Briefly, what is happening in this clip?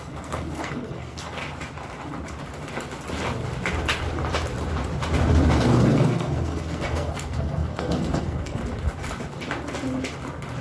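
A flock of domestic pigeons cooing, with the low calls swelling and fading, over a steady patter of quick clicks from beaks pecking seed in a plastic tray.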